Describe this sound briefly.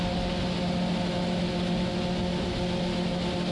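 Combine harvester running at a steady working pitch, a constant mechanical hum with several held tones, while shelled corn kernels pour from the fill auger into its grain tank under an even rushing noise.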